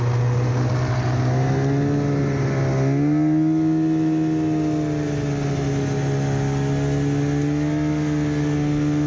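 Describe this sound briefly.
Polaris two-stroke snowmobile engine running steadily.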